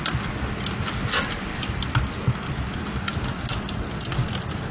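Firewood crackling in the firebox of a Narvi 16 black wood-burning sauna stove: irregular sharp pops, the loudest about one and a half seconds in and near four seconds, over a low rumble from the fire.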